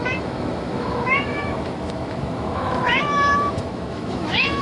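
Calico house cat meowing four times: a short meow at the start, a rising one about a second in, a longer one that rises and then holds around the three-second mark, and a final meow that rises and falls near the end.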